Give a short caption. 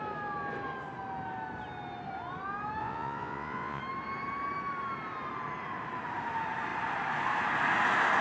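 Sirens of an approaching fire engine and rescue truck wailing, several wails overlapping, each rising quickly and falling slowly, growing louder as the apparatus nears.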